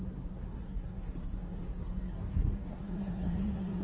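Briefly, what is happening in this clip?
Busy city street ambience: a steady low traffic rumble and hum, with wind buffeting the microphone. Short high chirps come and go through the first two-thirds.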